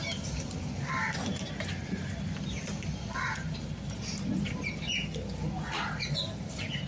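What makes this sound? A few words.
spoon stirring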